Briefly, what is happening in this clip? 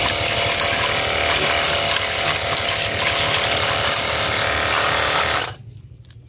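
Battery-powered portable pressure washer blasting a jet of water onto a motor scooter's engine and rear wheel.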